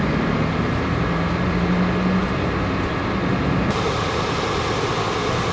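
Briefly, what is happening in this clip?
Steady outdoor engine noise with a low hum, typical of a vehicle engine idling.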